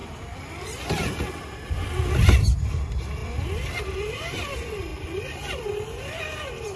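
Traxxas TRX-4 Bronco RC crawler's electric motor and gears whining as it crawls, the pitch rising and falling over and over as the throttle is worked. A louder rumble with a single knock comes about two seconds in.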